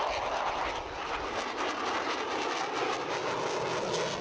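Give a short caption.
Saab JAS 39 Gripen single-engine jet fighter flying a display, its loud jet noise sweeping and phasing as it passes and climbs.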